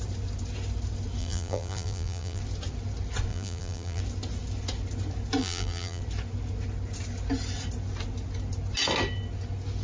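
Kitchen utensils and cookware knocking and clinking during hand work on dhal puri, with one sharp, loud clatter about eight and a half seconds in, over a steady low hum.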